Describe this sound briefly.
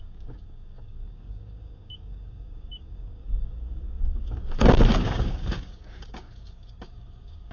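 Car collision heard from inside a dashcam car.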